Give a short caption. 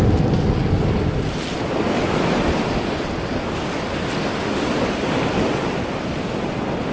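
Wind rumbling on the microphone over the wash of waves and a fast boat's spray.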